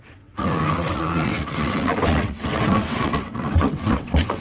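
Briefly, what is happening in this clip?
Plastic-bagged packs of beef mince rustling and scraping as they are packed into a freezer.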